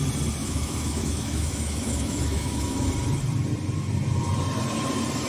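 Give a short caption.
HS1300 plastic film slitter rewinder running, slitting clear film with its pneumatic knives and winding it onto the rolls: a steady mechanical whir.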